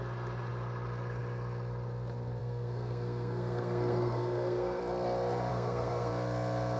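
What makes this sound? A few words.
espresso machine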